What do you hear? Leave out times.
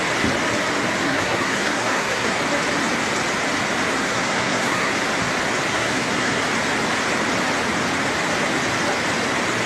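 Muddy floodwater rushing down a village street, a steady loud rush of water: a small mountain stream swollen by days of continuous rain and overflowing its channel onto the road.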